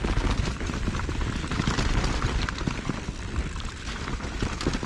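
Mountain bike descending a steep, rough dirt trail: a continuous clatter of the tyres over dirt and roots and the bike rattling, with a steady low rumble underneath.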